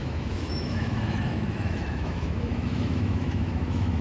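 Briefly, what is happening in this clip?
Steady street traffic noise with a low rumble of passing motor vehicles.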